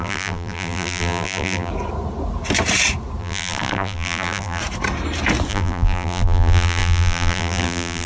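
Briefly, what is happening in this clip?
Brown paper rustling and rubbing as it is smoothed into a deck recess and traced around for a template, with scattered short clicks and taps.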